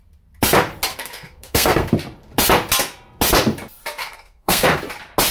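Homemade pneumatic cannon, a nail gun with a PVC barrel, firing ball bearings: six sharp blasts a little under a second apart, each trailing off briefly.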